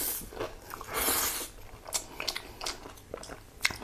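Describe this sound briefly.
Close-miked wet chewing and biting of saucy braised meat, with many sharp lip smacks and clicks and some louder slurping stretches.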